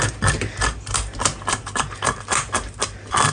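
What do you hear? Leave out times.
Hilsa scales being scraped off with the rim of a small stainless steel bowl.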